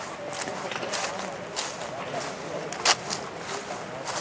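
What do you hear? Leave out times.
Footsteps of a person walking across a grass lawn: many short, irregular steps.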